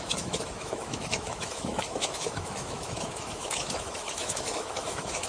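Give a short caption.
Onewheel rolling along a dirt trail, its tire crackling over dry leaves and twigs with many irregular sharp clicks over a steady rolling noise.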